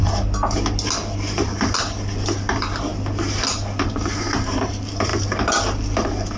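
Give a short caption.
Hands mixing sliced onions and gram flour into bhaji batter in a stainless steel bowl: irregular clinks and taps against the steel with a moist rustling of the onions.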